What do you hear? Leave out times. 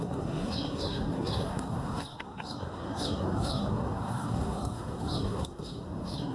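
A bird calling with short, high chirps that slide down in pitch, repeated in quick runs of two or three, over a steady noisy outdoor background.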